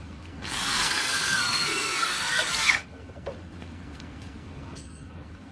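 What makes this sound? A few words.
power drill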